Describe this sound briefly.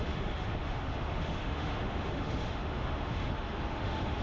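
Honda Super Cub C125's single-cylinder four-stroke engine and exhaust running steadily while riding along.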